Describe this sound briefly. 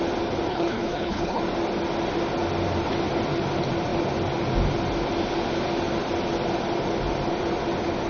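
Small desktop laminator's roller motor running with a steady hum as a sheet feeds through the heated rollers.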